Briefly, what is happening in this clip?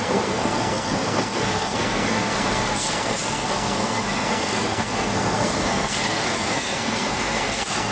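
Steady mechanical hum with a constant tone, from equipment running in a laser-cutting workshop. Scattered faint light clicks come from small pieces of thin cut glass being picked up and set down.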